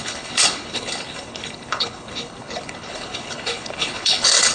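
A spatula stirring beaten eggs with sugar and cornstarch in a stainless steel bowl: wet stirring with scrapes and taps against the metal. A sharp clink comes a little under half a second in, and the scraping gets busier and louder near the end.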